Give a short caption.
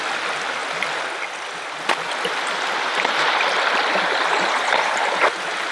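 A river or stream flowing steadily, with a few sharp clicks and knocks over it.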